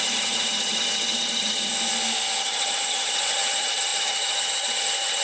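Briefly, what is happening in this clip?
Small electric oil-change pump running steadily with a high whine, sucking warmed engine oil up through the dipstick tube into a jug.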